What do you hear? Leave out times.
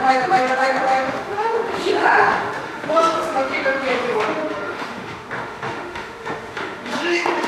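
Small children running on a wooden floor, many quick light footfalls tapping and thudding.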